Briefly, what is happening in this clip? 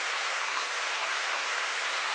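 Waterfall cascading in white water down a rocky slope: a steady, loud rush of falling water.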